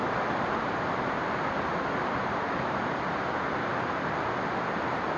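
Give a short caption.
Heavy rain falling on the fabric roof and skylight dome of a 30-foot Pacific Yurt, heard from inside: a dense, steady hiss.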